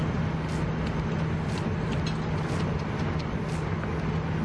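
Steady airliner cabin noise in flight: an even rushing with a constant low hum underneath.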